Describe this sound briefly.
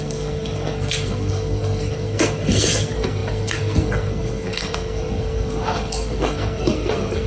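Close-miked eating sounds: fingers squishing and mixing soft food on a metal plate, with scattered light clicks and chewing, over a faint steady hum.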